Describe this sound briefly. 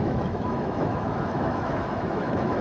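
A car driving along a road: steady rumble of tyres and engine with a few faint ticks.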